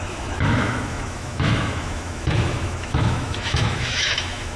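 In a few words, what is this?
fork tube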